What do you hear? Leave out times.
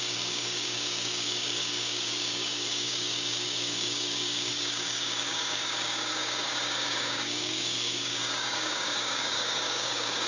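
A few hammer blows ring on the anvil on hot 5160 steel.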